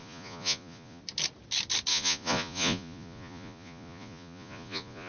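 A quick run of sharp clicks and light rattles, about a dozen in the first three seconds, then a few faint ticks: small parts and rubber fuel hoses being handled while working on a carburettor's fuel lines.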